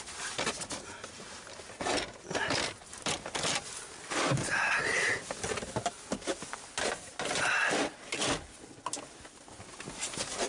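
Plastic interior trim of a Toyota Camry being handled and pried apart by hand, heard from inside the cabin: an irregular run of clicks and knocks with several scraping rustles.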